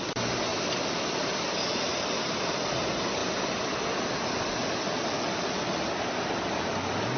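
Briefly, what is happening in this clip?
Shallow, rocky river running with a steady rush of water.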